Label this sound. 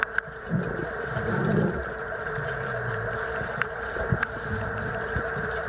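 water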